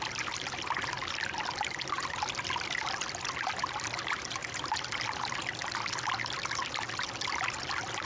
Mountain blvd. creek, Oakland - Mountain blvd. creek, Oakland
gently running creek from remains of old sulfur mines